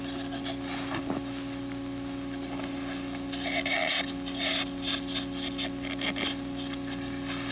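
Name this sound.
snow scraping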